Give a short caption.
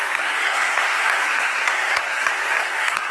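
Audience applauding steadily after a speech, with individual sharp claps standing out over the dense clapping.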